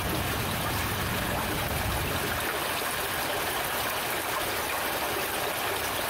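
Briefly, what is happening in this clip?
Shallow forest stream flowing and trickling over rocks, a steady rush of water.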